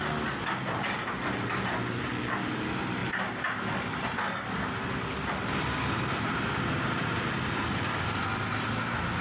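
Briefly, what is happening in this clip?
Diesel engine of a CAT wheeled excavator running steadily while it works its boom and bucket.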